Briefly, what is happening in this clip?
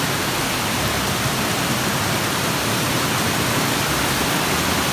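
Forest stream rushing and cascading over rocks: a steady, even rush of white water.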